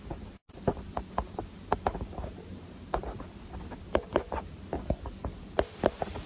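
Handling noise from a smartphone recording selfie video: fingers tapping and knocking on the phone close to its microphone, a string of light irregular clicks with two pairs of sharper, louder taps past the middle.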